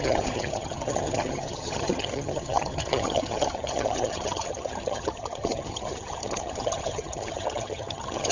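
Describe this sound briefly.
Wind on the microphone over small waves lapping against a rocky lakeshore.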